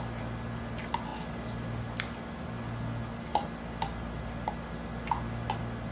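Metal spoon clinking and scraping against a bowl while eating: a scattered series of light clicks at uneven intervals, over a steady low hum.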